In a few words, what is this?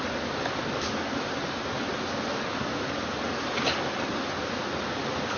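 metal cookware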